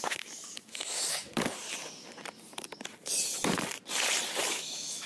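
Handling noise from a handheld recording device being picked up and moved about: a string of irregular knocks and clicks with short rubbing scrapes against the microphone.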